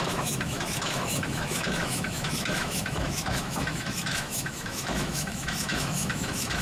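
760 mm narrow-gauge steam locomotive 394.057 moving at low speed, its running gear clanking with frequent irregular sharp knocks over a steady low hum.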